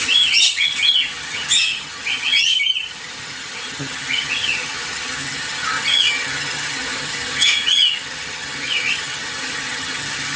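Galah (rose-breasted cockatoo) calling: a quick run of short calls in the first three seconds, then single calls every second or two. A steady low hum runs underneath.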